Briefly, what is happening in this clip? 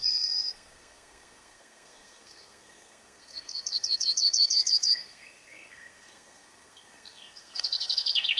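Four songbirds sing one after another. First a thrush nightingale, with loud, varied phrases of rapid clicks and rattles.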